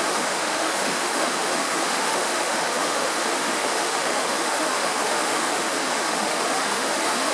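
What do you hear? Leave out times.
Mountain stream running fast over rocks in shallow riffles, a steady rushing and splashing of water with no change in level.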